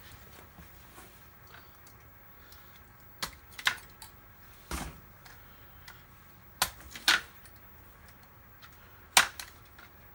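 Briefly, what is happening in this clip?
Utility knife cutting through the holding tabs of a CNC-cut plastic sheet: a scattered series of sharp snaps and clicks as the tabs give and parts are freed.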